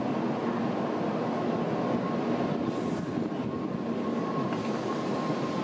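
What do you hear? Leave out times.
N700-series Shinkansen pulling out along the platform and gathering speed, its cars rushing past with a steady, loud rumble.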